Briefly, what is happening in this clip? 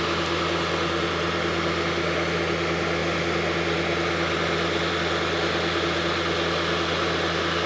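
Crawler bulldozer's diesel engine idling steadily close by, with no revving.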